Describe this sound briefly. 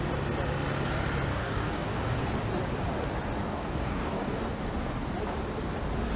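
Steady urban background noise, like traffic heard in the distance.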